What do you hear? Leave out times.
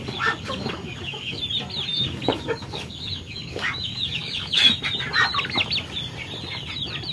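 A flock of young chickens clucking and peeping continuously while they peck at feed, with many short sharp taps mixed in.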